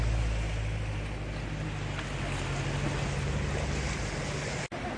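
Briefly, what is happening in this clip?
Floodwater rushing and splashing along a street.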